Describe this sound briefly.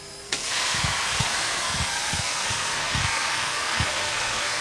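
A 3 kg automatic CO2 fire suppression system discharging onto a fuel fire: carbon dioxide gas hissing from the diffuser nozzle.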